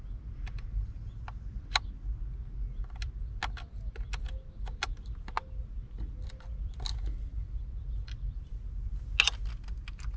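Scattered small plastic clicks and knocks from handling a removed dashboard climate-control panel while fitting a twist-lock indicator bulb into it, with a quick run of clicks and rattles near the end.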